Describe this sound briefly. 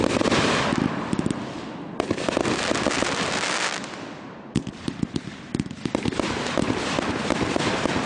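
Aerial fireworks going off in rapid volleys: many sharp pops and bangs with crackling.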